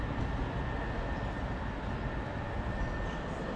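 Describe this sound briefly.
Steady low rumble of city street noise with road traffic.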